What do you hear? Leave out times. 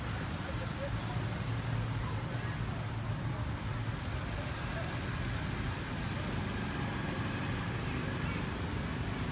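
Tuk-tuk's motorbike engine running steadily under a passenger riding through street traffic.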